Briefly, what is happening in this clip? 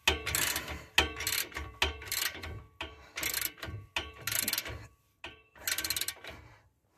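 Hand socket ratchet clicking in repeated quick strokes as it tightens the nuts of an exhaust band clamp.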